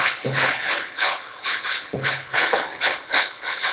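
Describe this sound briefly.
Diced bacon sizzling and crackling in a frying pan as a wooden spoon stirs and scrapes it, the hiss swelling and falling with each stroke. The bacon is frying slowly on turned-down heat to render out its fat and crisp up.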